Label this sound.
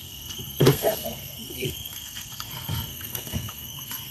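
insects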